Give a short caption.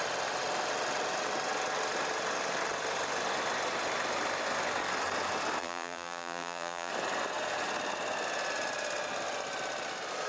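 URAL sidecar motorcycle's air-cooled flat-twin engine running steadily at road speed over a constant rush of wind and road noise.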